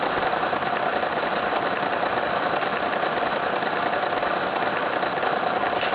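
A chipmunk's plastic exercise wheel turning as the chipmunk runs in it: a steady whirr with faint scattered ticks.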